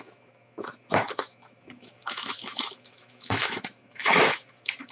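Cardboard trading-card box and its packaging being handled and opened by hand: a run of short rustles, scrapes and clicks, the loudest a half-second rustling scrape about four seconds in.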